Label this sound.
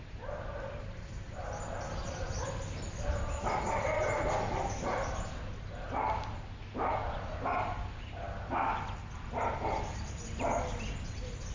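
animal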